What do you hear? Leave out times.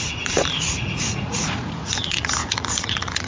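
Can of Rust-Oleum metallic spray paint being shaken, its mixing ball rattling in a quick scatter of clicks.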